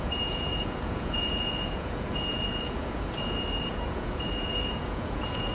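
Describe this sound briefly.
Door-closing warning beeper on a Zentralbahn Stadler Class 130 electric unit.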